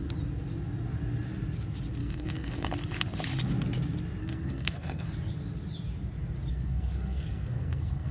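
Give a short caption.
Lollipop wrappers crinkling and rustling between fingers as they are peeled open, in several bursts of quick crackles, over a steady low hum.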